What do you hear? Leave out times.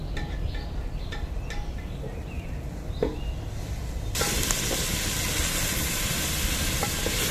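Chopped onion sizzling in oil in a metal pot while being stirred with a wooden spoon.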